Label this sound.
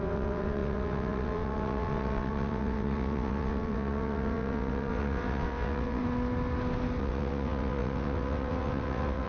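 motorcycle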